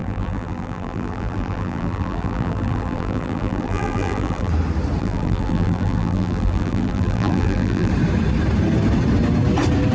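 ED4M electric multiple unit pulling away from a platform: a rumble that grows steadily louder, with a short tone about three and a half seconds in, two sharp clacks from the wheels, and a whine from the traction motors rising in pitch near the end as the train speeds up.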